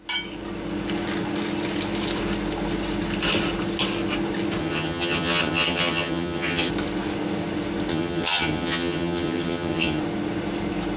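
Knife and fork cutting through baklava on a ceramic plate: scattered scrapes and clinks of metal cutlery against the plate, with one louder clink about eight seconds in, over a steady low hum.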